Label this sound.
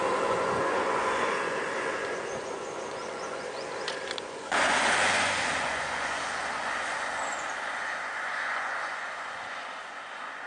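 road vehicle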